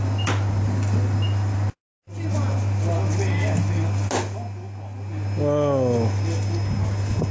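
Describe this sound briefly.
Several sharp knocks of a metal baseball bat striking pitched balls, over a steady low hum.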